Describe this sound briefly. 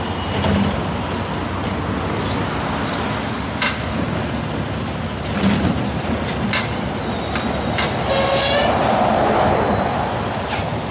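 Freightliner M2 106 garbage truck with a Heil Rapid Rail automated side-loader arm at work: engine running.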